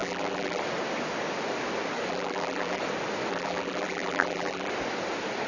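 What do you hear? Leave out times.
Steady rushing of a river flowing over rocks and small rapids.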